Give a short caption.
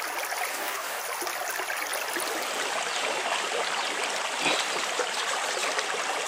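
A small mountain stream running steadily: an even rush and trickle of water, with a few faint knocks.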